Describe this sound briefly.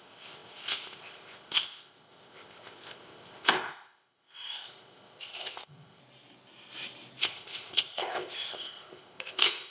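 A chef's knife cutting through a butternut squash on a wooden cutting board, with scrapes and a few sharp knocks of the blade.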